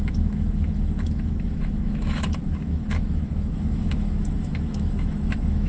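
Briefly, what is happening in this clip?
Steady low hum of a stationary pickup truck's idling engine heard from inside the cab.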